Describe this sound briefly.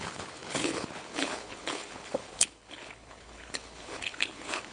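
Close-miked chewing of crisp bilimbi (belimbing wuluh) fruit dipped in sambal: a run of short wet crunches.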